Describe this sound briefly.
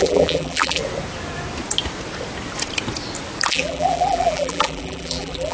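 Wet squelching and sloshing of thick yogurt-and-herb dovğa mixture being poured from a glass bowl into a metal pot and stirred with a wooden spoon, with a few sharp knocks of spoon or bowl against the pot.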